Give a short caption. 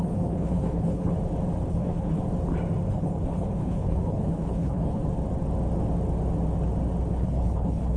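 A motor-driven pump unit running steadily, giving a loud, even low hum and rumble, with a few faint ticks now and then.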